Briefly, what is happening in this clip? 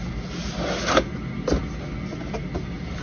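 A cardboard box and its paper insert being handled and opened: rustling and scraping, with a few short knocks spread through.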